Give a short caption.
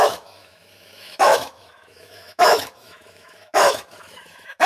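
Rottweiler barking aggressively.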